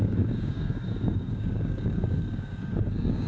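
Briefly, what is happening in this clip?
Two-stroke glow engine of an RC aerobatic model plane (OS 55AX on a U Can Do 46) buzzing in flight. Its pitch sags and wavers.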